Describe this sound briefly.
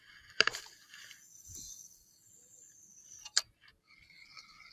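Spinning reel on a fishing cast and retrieve.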